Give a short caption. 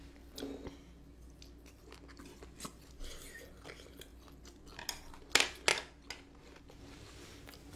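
Close-miked chewing and mouth sounds of someone eating cream-sauced noodles and spicy boneless chicken feet: soft wet clicks and smacks throughout.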